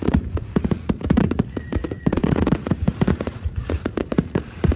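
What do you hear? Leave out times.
Fireworks finale: a continuous barrage of aerial shells bursting, with many bangs following closely and overlapping.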